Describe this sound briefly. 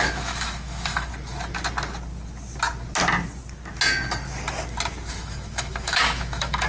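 Irregular clicks, taps and rubbing of a cable being fed along the channel of a metal infrared-barrier tower, with hands knocking against the rails and plastic clips.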